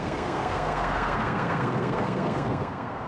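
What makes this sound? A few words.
light rail train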